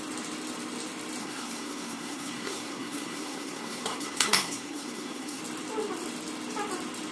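Gravy sizzling gently in a steel kadai on an induction cooktop, with a faint steady hum under it. About four seconds in there is a brief clatter as green peas are added with a ladle. The sound cuts off just before the end.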